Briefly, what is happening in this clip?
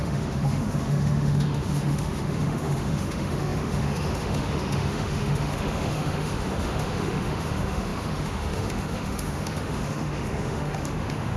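Water running steadily.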